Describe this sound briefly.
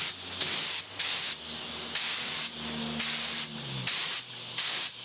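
Spray gun spraying a dye-stain toner in short hissing bursts, about a dozen, with the air pressure and spray nozzle turned down.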